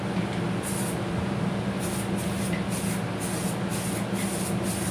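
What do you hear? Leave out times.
2K aerosol spray can hissing in short, repeated bursts as clear lacquer is sprayed onto a cast-aluminium intake manifold, over a steady low hum.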